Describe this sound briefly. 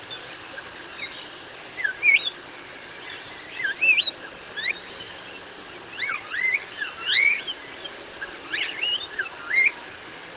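Tristram's starlings calling.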